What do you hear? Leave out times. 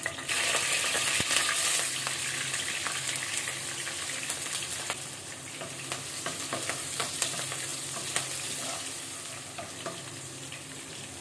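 Sliced onions and whole spices sizzling in hot oil in a nonstick wok while being stirred.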